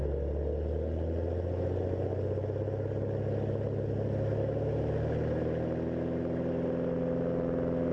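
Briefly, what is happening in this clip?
Bearhawk light aircraft's piston engine and propeller running at low power as it rolls out and taxis on a gravel river bar.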